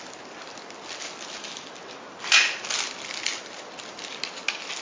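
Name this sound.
paper packaging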